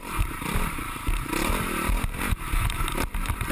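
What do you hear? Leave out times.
Honda CRF250R four-stroke single-cylinder dirt bike engine at full riding load, its pitch rising and falling again and again as the rider accelerates, shifts and backs off over the jumps. Frequent short knocks and rattles from the bumps run through it.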